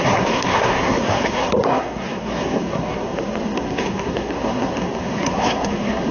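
Plastic roller rolled over gum paste on a foam roller pad, pressing it into a cutter, with a short knock about two seconds in. Faint rubbing of fingertips on the paste follows, over a steady low hum.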